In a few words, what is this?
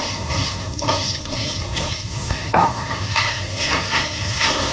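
spatula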